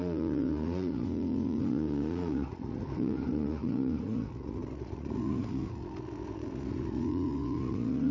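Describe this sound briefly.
Kawasaki KX250XC two-stroke dirt bike engine revving up and down as the throttle is worked on the trail.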